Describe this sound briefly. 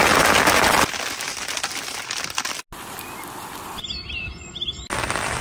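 Outdoor sounds cut together from several shots.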